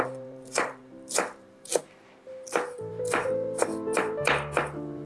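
Chef's knife chopping red bell pepper on a wooden cutting board: about ten sharp knife strikes on the board, spaced out at first, then coming quicker in the second half.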